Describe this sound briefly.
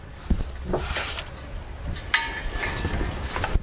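Metal clinks and scrapes as a screwdriver and the exhaust pipe are worked to seat the exhaust hanger rod into its rubber hanger. Several sharp clinks are spread out, a couple of them with a brief metallic ring.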